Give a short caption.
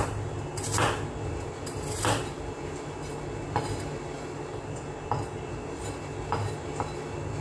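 Chef's knife chopping garlic cloves on a plastic cutting board.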